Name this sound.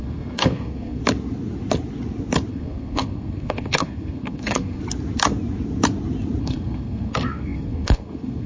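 slime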